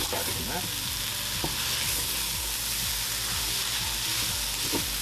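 Rice frying in oil with onion and spices, sizzling steadily while a spoon stirs it, scraping the bottom of the pan now and then.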